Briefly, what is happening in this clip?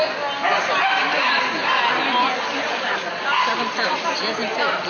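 A dog barking and yipping in short bursts as it runs an agility course, mixed with a handler's called commands and chatter.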